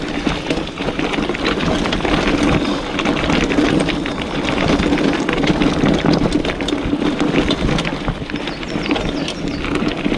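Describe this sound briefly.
B'Twin 520 mountain bike rolling along a wet dirt woodland singletrack. The tyres make a continuous rolling noise, with frequent clicks and rattles from the bike jolting over bumps.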